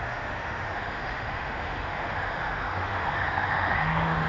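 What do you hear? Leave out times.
Radio-controlled Piper J-3 Cub float plane's motor and propeller droning at part throttle in slow flight with landing flaps down.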